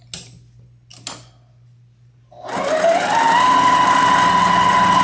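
Electric sewing machine stitching felt: it stops, two faint clicks follow, then about two and a half seconds in it starts again, speeding up over about a second to a fast, steady run.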